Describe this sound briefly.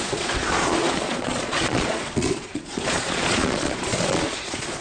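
Cardboard box flaps and plastic packing material rustling and crinkling as a parcel is unpacked.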